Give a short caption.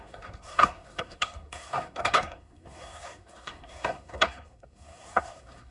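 Hard plastic motorcycle flyscreen and fairing parts handled on a workbench while two screws are started into them: irregular clicks, knocks and plastic rubbing.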